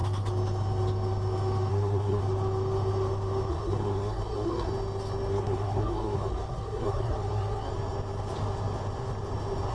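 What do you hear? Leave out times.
Cab noise of a BDZ class 45 electric locomotive under way: a loud, steady deep hum with several whines slowly rising in pitch as the train gathers speed, and a few sharp clicks.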